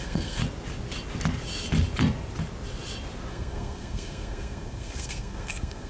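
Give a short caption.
Handling noise as a small camera is set up and repositioned by hand: scattered light clicks and rubbing.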